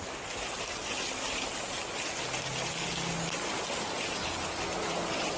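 Steady rolling hiss of bicycle tyres on a packed gravel trail, with a single sharp click about three seconds in.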